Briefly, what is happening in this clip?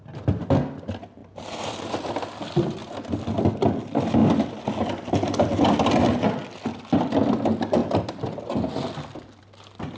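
A plastic bag of ice cubes being handled: crinkling and rustling of the plastic, with a few knocks and thuds.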